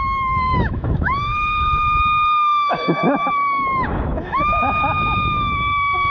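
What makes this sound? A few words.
screaming person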